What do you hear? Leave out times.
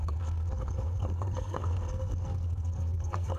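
Plow truck's engine and road noise heard from inside the cab: a steady deep rumble with scattered light clicks and rattles.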